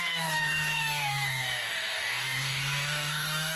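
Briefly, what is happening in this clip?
Small handheld windshield repair drill boring into the windshield glass at the stone break.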